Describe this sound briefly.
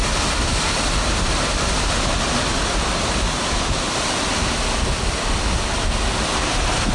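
Ocean surf breaking and washing up the beach, with wind buffeting the microphone.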